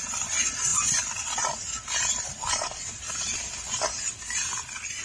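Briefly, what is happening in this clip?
A metal spoon stirring and scraping in a pan of thick sugar syrup boiling on the stove.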